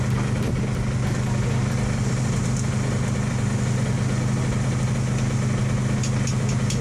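A running motor's steady low hum, with a few faint sharp ticks near the end.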